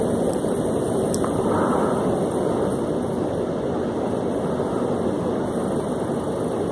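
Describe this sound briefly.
Steady background hiss of room noise.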